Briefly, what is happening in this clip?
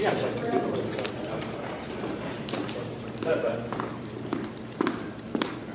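Indistinct voices talking in a room.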